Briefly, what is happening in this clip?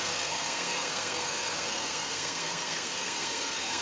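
Band sawmill blade running and sawing through a large log, a steady rasping hiss with a faint running hum.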